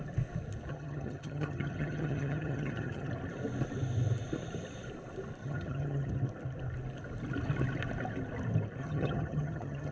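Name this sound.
scuba regulator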